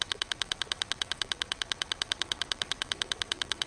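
A steady, rapid train of sharp clicks, about ten a second, with no voice over it.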